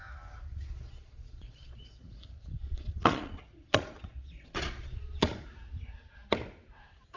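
Meat cleaver chopping goat meat on a wooden log block: about six sharp chops, roughly a second apart, in the second half.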